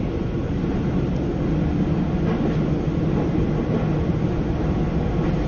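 Sendai Subway Namboku Line train running through a tunnel, heard from inside the leading car: a steady rumble of wheels on rails.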